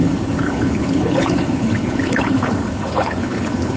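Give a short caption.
Outdoor nature ambience: a low steady rumbling hiss with scattered short bird chirps.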